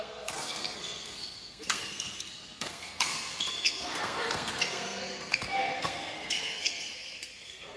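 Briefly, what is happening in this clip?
Badminton rackets hitting a shuttlecock in rallies.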